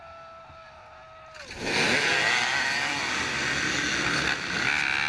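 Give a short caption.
A row of off-road dirt bikes at a race start. The engine noise dies down.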